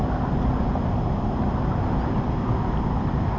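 Steady low rumble of wind buffeting the microphone over open water, with no distinct events.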